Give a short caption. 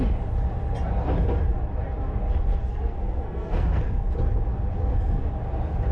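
KiHa 20-series diesel railcar under way, heard inside the car: the DMH17 diesel engine running with a steady drone and a faint steady whine, and wheels knocking over rail joints a few times.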